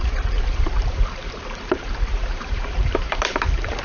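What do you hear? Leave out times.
Man drinking from a plastic water bottle: scattered short clicks of swallowing and the bottle crackling over a low steady rumble.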